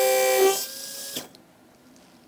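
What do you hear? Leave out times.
Surgical implant motor and contra-angle handpiece turning a tissue punch at 1500 rpm.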